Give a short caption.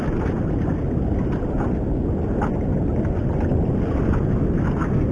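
Steady wind rumble on the microphone over open sea, with a few faint short clicks scattered through it.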